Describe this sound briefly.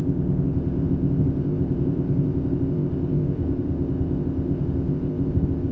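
Steady roar inside the cabin of a Boeing 737-800 climbing out after takeoff: its two CFM56-7B engines and the rush of air over the fuselage, a deep even rumble with a faint steady whine above it.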